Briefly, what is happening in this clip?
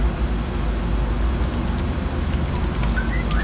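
Computer keyboard keys clicking in an irregular run as a web address is typed, over a steady low hum.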